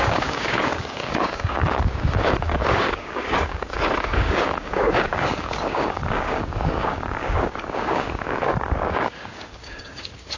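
Footsteps in packed snow at a walking pace, about two steps a second; they turn quieter about nine seconds in.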